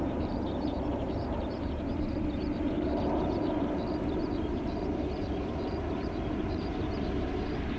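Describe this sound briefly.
Distant jet engine noise of a Thai Airways Airbus A330 passing high overhead.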